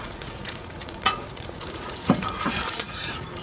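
Egg-wrapped gimbap rolls sizzling on an oiled flat griddle as they are shifted with a metal spatula, with a couple of louder knocks about a half and one and a half seconds in. The sizzling thins out near the end.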